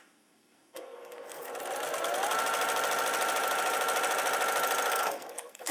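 Baby Lock Accomplish sewing machine stitching a seam: it starts about half a second in, speeds up with a rising whine to a steady run, and stops shortly before the end.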